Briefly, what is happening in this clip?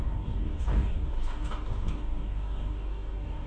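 Renfe Class 447 electric commuter train standing in the station, its equipment giving a steady hum over a low rumble.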